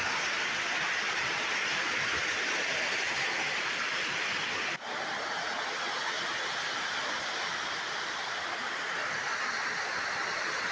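Heavy rain falling: a steady, loud hiss, with a short break about five seconds in.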